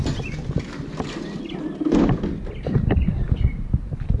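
Footsteps and handheld-camera handling as someone walks: irregular thumps and scuffs over a low rumble, the loudest about two seconds in. Small birds chirp faintly in the background.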